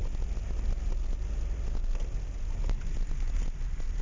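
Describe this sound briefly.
Vehicle engine and road noise heard from inside the cab: a steady low rumble.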